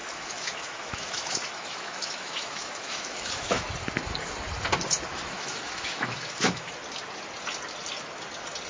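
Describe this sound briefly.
Sleet and rain falling through forest: a steady hiss with many small ticks of drops landing, and a few low thuds.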